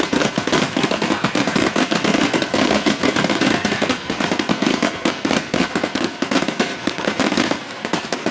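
Aerial fireworks display: a dense barrage of shell bursts and crackling reports that thins out about eight seconds in, with a few louder bangs near the end.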